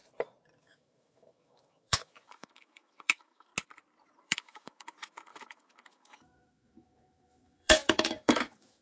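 Sharp plastic clicks as a knife blade pries at the snap-fit bottom cover of a Eufy Homebase 2, spaced a second or so apart, then a quick cluster of louder cracks about eight seconds in as the cover comes free.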